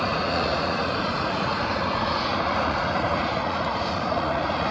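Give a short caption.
Handheld blowtorch flame burning steadily as it heats the metal well-head fitting to soften and melt out a broken plastic insert.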